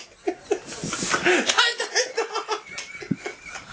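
Men laughing hard in a small bathroom: bursts of giggling and belly laughter, loudest about a second in.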